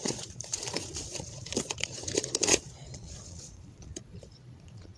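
Crinkling and rustling of something being handled: a quick run of crackles and rustles for about the first three seconds, then fainter.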